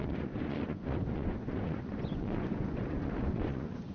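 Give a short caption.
Wind blowing across the camera microphone, loud and gusting, covering other sounds.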